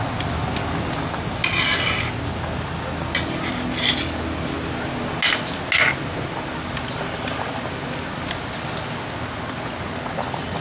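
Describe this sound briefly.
Metal spatula stirring banana slices in coconut milk in a wide metal wok, scraping and clinking against the pan, with two sharp clinks.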